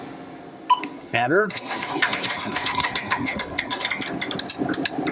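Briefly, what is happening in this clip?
Optical comparator's X-Y stage being cranked to move the part under the crosshairs: a continuous mechanical whirring with rapid fine clicking, over a steady hum.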